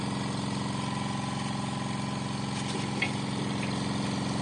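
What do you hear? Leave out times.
Stanley Fatmax 6-litre, 8-bar silent air compressor running steadily under load, its motor giving an even hum as it pumps air into a skid-steer tyre through an inflator gun.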